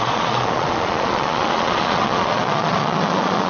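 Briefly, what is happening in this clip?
Road traffic passing through a motorway roundabout: a steady noise of tyres and engines from lorries and cars.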